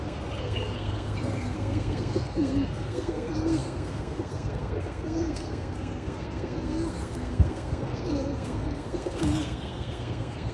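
A pigeon cooing, a faint run of low coos repeating, with a few faint high bird chirps and a single short knock about seven seconds in.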